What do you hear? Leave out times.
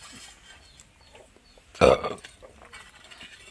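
Chickens clucking now and then.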